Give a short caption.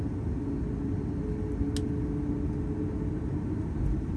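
Cabin noise beside a Boeing 737 MAX 8's CFM LEAP-1B turbofan at taxi power: a steady low rumble with a hum of engine tones as the airliner taxis.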